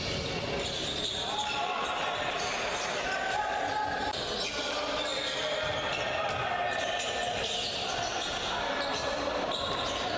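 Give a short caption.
Live basketball game sound in a large gym: a ball bouncing on the hardwood court amid voices echoing in the hall.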